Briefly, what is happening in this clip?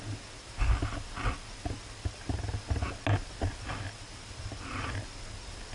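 Muffled low rumbles and knocks picked up by a camera moving underwater in a garden pond.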